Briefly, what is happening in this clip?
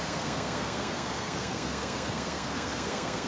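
Muddy floodwater rushing steadily over rocks and debris across a road: storm runoff off the mountains after days of rain.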